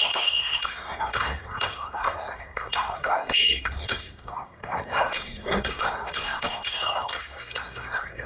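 A large knife scraping the scales off a big rohu on a wooden chopping block: a quick, irregular run of sharp clicks and scrapes as the blade rasps against the scales. One brighter clink comes about three and a half seconds in.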